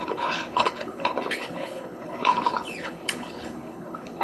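A paper cup and plastic drinking straw being handled on a table, giving several short clicks and knocks, the loudest about two and a half seconds in.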